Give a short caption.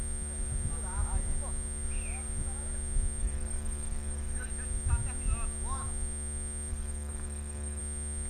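Steady low hum with a thin high whine from the recording itself, over faint, scattered distant shouts and calls from football players.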